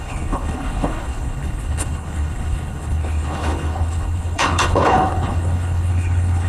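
Corrugated metal roofing sheet being handled, giving a quick cluster of sharp metallic clatters and rattles about four and a half seconds in, over a faint steady low hum.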